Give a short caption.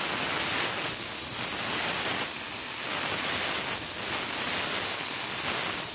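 Paint spray gun hissing as it sprays a metal door.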